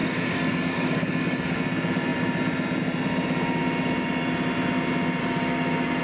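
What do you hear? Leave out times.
Helicopter cabin noise heard through a phone's microphone.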